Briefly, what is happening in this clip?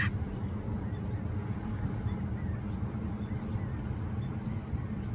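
A steady low rumble throughout.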